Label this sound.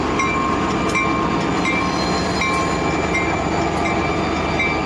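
freight train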